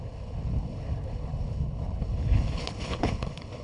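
A wedge splashing through the sand under the ball in a bunker shot: one sharp strike about three seconds in, followed by a couple of fainter clicks.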